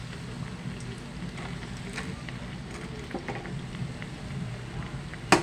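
Hot oil sizzling steadily as bread rolls deep-fry in a small pot, with light crackles and pops. About five seconds in come three quick, sharp clicks.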